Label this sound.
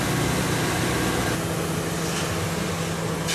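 car engine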